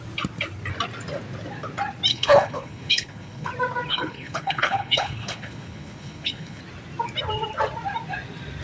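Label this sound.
chicken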